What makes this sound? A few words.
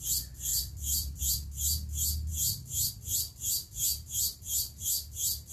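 insect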